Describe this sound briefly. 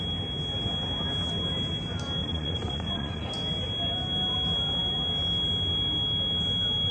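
Airliner noise: a steady high-pitched whine over a low rumble.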